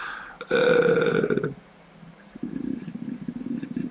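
A man's drawn-out hesitation "uh", held at one pitch for about a second, followed by faint low noise.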